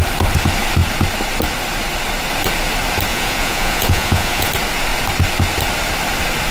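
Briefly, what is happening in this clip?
Irregular clicking of a computer mouse and keyboard, some clicks with a soft low thump, over a faint steady background hum.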